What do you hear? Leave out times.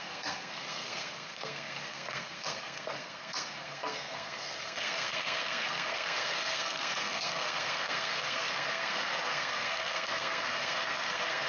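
Soy-sauce-and-water liquid sizzling and simmering down in a frying pan while dried acorn jelly strips and vegetables are stirred with a wooden spatula.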